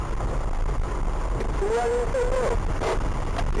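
A 4x4 driving along a rough unsurfaced lane: a loud, steady low rumble of engine and tyres, with a couple of knocks around three seconds in. A voice speaks briefly in the middle.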